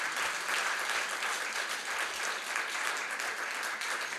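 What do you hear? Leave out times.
Audience applauding: many people clapping steadily after a talk.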